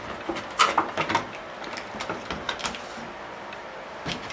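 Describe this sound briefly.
Handling of an instant ramen cup.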